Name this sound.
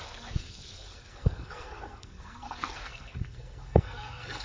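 ocean waves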